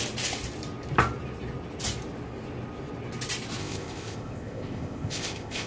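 Aluminum foil crinkling and broccoli rustling as they are handled on a foil-lined baking sheet, in a few short bursts, with one light knock about a second in.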